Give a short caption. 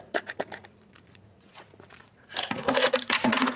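Hard plastic toy mini wheelie bins clattering, knocking and scraping on concrete as they are picked up and set down with a reacher-grabber tool.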